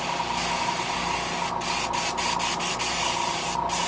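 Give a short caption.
Airbrush spraying paint onto a lure in bursts of hissing air: a short burst.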